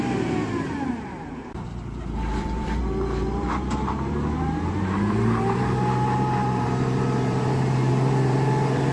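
Diesel engine of a heavily loaded 14-tyre lorry working under load: its note falls and dips about one and a half seconds in, climbs over the next few seconds, holds high, then falls away near the end.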